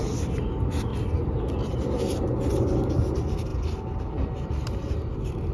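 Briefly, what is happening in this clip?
Soft rubbing and rustling of a canvas watch strap being worked around a suede watch-case cushion under the fingers, with a few faint clicks.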